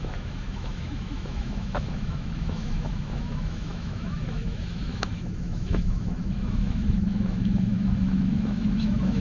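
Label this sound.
ambient rumble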